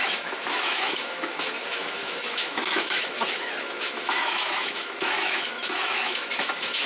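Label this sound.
cordless drill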